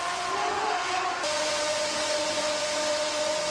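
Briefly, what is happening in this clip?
Two Turnigy 2627 4200kv brushless motors driving twin 20 mm jet drives, running in water with a steady high whine over the rush of water from the jets.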